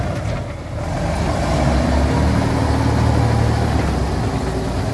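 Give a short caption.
Nashorn (Sd.Kfz. 164) tank destroyer's engine running as the tracked vehicle drives, its note rising and falling several times as the driver works the throttle.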